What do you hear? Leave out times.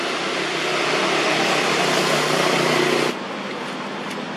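Steady outdoor background noise with no clear single source.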